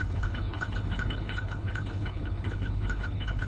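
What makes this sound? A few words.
clock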